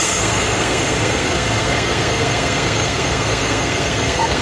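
Heavy trucks' diesel engines running steadily at idle, a low even hum.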